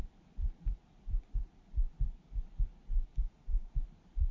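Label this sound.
fishing reel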